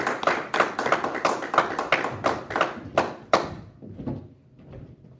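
A few people clapping, a quick run of separate claps that stops about three and a half seconds in. After it come a few faint steps, then quiet room tone.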